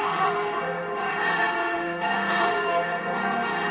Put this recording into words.
Sunday morning church bells at Cäcilienkloster Köln. relative silence after ringing, when the bells fade out slowly. (Sony PCM D50)